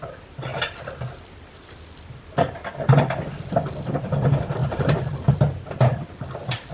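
Nut driver tightening a terminal nut on rice cooker wiring: irregular metallic clicks and knocks of the tool and terminals against the sheet-metal base, sparse at first and busier from about two and a half seconds in.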